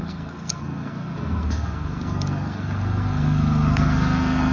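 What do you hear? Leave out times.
Domestic cat purring, a steady low rumble with a fast pulse, while it licks a squeeze-tube treat. A few sharp licking smacks come through over it.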